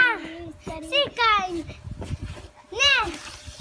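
A young child's voice calling out three times in short, high cries that rise and fall in pitch.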